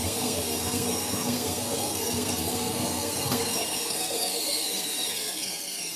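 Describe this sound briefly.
Bosch Maxx 4 front-loading washing machine on its spin cycle, the drive motor turning the drum normally with its belt back in place.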